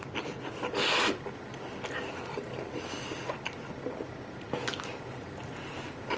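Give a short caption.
A person biting into and chewing big mouthfuls of a burger, with soft wet mouth clicks and squishing.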